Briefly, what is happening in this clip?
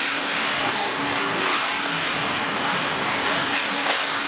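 Ice hockey in play: sticks clacking and skates scraping, with shouting voices over a steady hum.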